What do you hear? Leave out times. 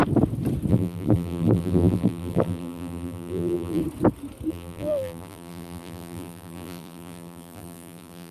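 Bicycle rattling and clunking as it rolls over a rough paved path, with a low rumble underneath.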